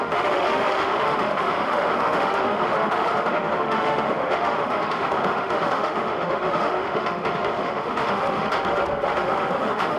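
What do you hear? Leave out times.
B&M wing roller coaster train running on its steel track: a steady rumble and clatter with faint rapid clicks and no big changes in level.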